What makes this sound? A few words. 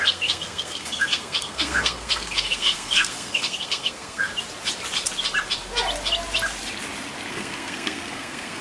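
chicken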